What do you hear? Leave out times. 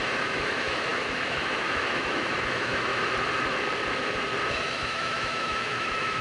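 Hot air rework station blowing through a 5 mm nozzle with its airflow turned down: a steady airy hiss with a faint high whine, heating the solder of a small LCD connector so it can be lifted off the board.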